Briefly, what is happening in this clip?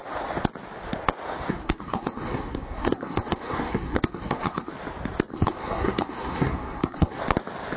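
A firework compound cake fires a rapid, continuous run of shots and bursts over constant crackling.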